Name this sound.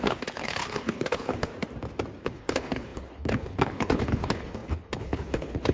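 firecrackers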